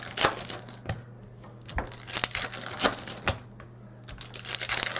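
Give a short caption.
Hockey trading card packs being opened and the cards handled by hand.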